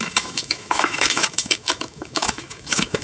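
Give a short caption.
Toy engine packaging being worked open by hand: irregular crinkling, tearing and clicking.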